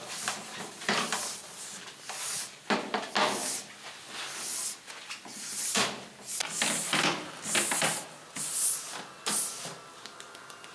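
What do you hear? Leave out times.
Cross-country skis and waxing tools being handled at a metal waxing bench: irregular sharp knocks and clicks against the bench, mixed with short scraping and rubbing strokes of kick-wax work on the ski bases.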